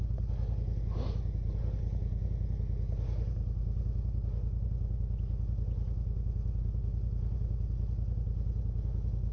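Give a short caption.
Side-by-side UTV engine idling with a steady, even low throb.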